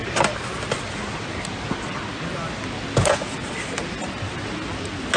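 Kitchen knife cutting through an eggplant and knocking on a metal tray: a faint cut, then a loud sharp one about three seconds later, and a quick double near the end.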